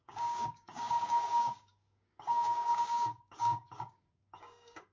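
Skycut cutting plotter's motors driving the cutting-head carriage and media rollers in a series of short moves, each with a steady whine: about three longer runs, then several quick short ones.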